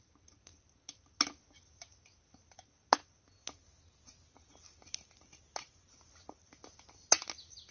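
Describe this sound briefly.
Scattered clicks and crackles from handling things beside a small twig fire.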